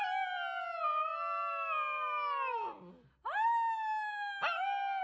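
Husky-type puppy howling: two long howls, each holding a high pitch and then sliding slowly down as it trails off, with a short break about two and a half seconds in.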